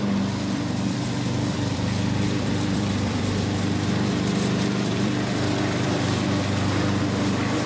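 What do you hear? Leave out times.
A 20-inch walk-behind push mower's small engine running steadily while it cuts grass.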